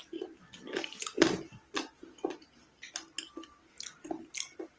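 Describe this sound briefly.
Close-up chewing of a person eating boiled egg, rice and boiled spiny gourd by hand, an irregular run of many short mouth clicks and smacks.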